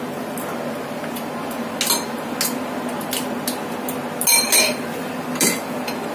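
Metal spoons clinking and scraping against a bowl as soft minced meat paste is scooped and worked. About five short, sharp clinks, the loudest about four and a half seconds in, over a faint steady hum.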